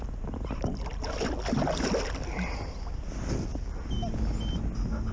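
Knocks, clicks and clothing rustle as the angler moves about on a plastic fishing kayak, loudest about a half to two seconds in, over a steady low rumble.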